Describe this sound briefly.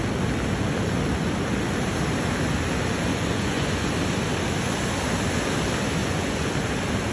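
Steady rushing noise of ocean surf breaking on a beach, even and unbroken throughout.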